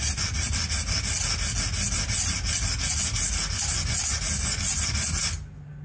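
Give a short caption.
Small deba knife blade rubbed back and forth on a whetstone in quick, even strokes, a rasping scrape of steel on stone.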